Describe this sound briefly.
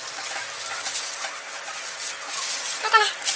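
Thin plastic bags crinkling and rustling as a flat bag of berries, its air pressed out, is handled, knotted and lifted.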